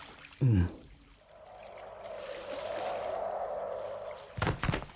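A soft rushing, water-like noise that swells up and fades away over about three seconds. A short vocal sound comes just before it and a brief sharper sound near the end.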